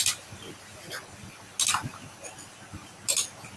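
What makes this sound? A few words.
computer mouse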